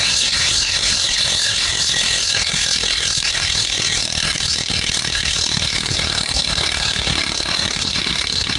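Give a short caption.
DT Swiss 350 rear hub on an Envy Classic wheel freewheeling as the rear wheel spins: its ratchet freehub clicks so fast that it sounds as a steady buzz.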